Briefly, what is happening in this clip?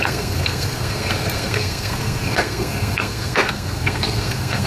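Close-miked chewing and biting of breaded fried food, with irregular sharp clicks and crunches of mouth and food over a steady low hum.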